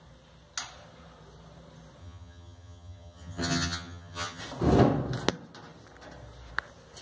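Handling sounds on a Whirlpool clothes dryer's sheet-metal cabinet: a click, then a cluster of knocks about three and a half seconds in, a louder scrape just after, and a sharp click about five and a half seconds in, with another knock near the end.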